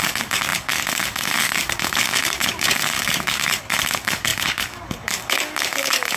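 Ground fountain firework spraying sparks with dense, rapid crackling pops, starting about a third of half a second in and carrying on without a break.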